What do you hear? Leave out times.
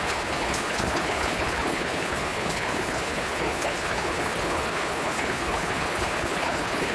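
Heavy rain falling steadily in a continuous even hiss.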